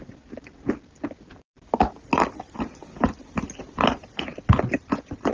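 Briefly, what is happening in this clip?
Close-miked mouth sounds of biting into and chewing a crumbly white baked treat: irregular crisp crackles and wet smacks, with a couple of brief pauses.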